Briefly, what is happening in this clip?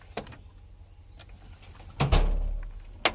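Metal hand tools clinking and clanking as they are picked up and set down while rummaging through a toolbox, in irregular sharp clanks with a few heavier thumps.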